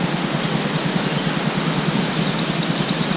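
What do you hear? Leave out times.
Steady low rumble of wind on the microphone.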